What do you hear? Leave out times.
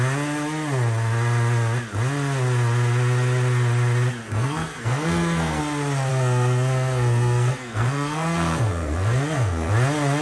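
Jonsered two-stroke chainsaw at full throttle, making a felling cut into a large tree trunk, its pitch dipping again and again as the chain loads up in the wood.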